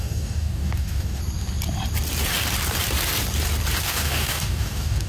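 Outdoor ambience with a steady low rumble, a brief low falling call right at the start, a few small clicks and some rustling as a young macaque handles pieces of fruit on a stone.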